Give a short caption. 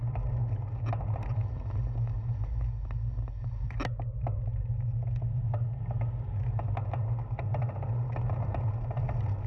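Steady wind and road rumble picked up by a handlebar-mounted GoPro on a bicycle being ridden.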